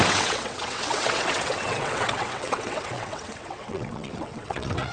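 Seawater sloshing and splashing around a small car that has just plunged into the sea. The rush of water fades away steadily, with scattered small splashes and drips.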